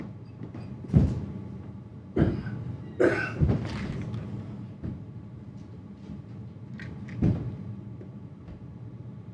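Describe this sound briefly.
Loud thumps.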